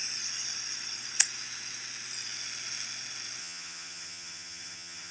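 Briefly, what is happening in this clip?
Sonified induction-magnetometer data played back as a steady hiss.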